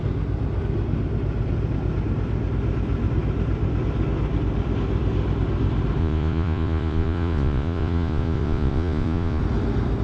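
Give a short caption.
Low, steady rumble of a passing river cruise ship's diesel engines, with a fast, even throb.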